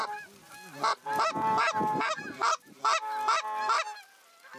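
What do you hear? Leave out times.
Canada goose calls blown hard and close in quick strings of honks and clucks, with short pauses between strings, calling to an approaching flock of Canada geese to draw it in.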